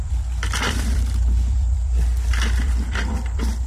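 Dry wood chips rustling and crunching as they are scooped up by hand, in a few short bursts, over a steady low rumble.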